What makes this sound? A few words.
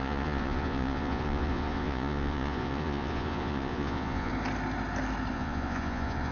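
backhoe loader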